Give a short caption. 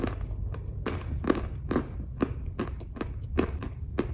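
Dry chalk being bitten and chewed close to the mouth.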